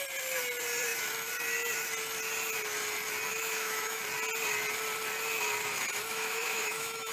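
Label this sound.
power tools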